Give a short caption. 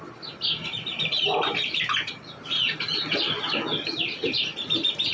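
A roosting flock of young chickens peeping and chirping in quick, high calls.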